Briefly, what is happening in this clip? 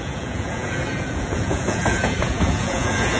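Double-stack intermodal container train passing at speed: the steady rumble and rattle of the well cars' wheels on the rails, growing steadily louder.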